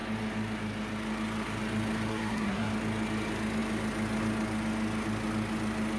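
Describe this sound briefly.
Troy-Bilt riding lawn mower engine running steadily at working speed as the mower drives across the lawn.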